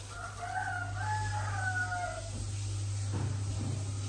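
A rooster crowing once, one long call of about two seconds, over a steady low hum.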